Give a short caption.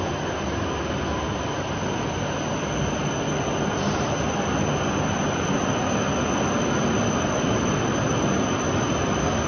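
E7/W7-series Shinkansen train rolling along the platform: a steady, loud rumble of wheels on rail, with a thin high steady tone over it.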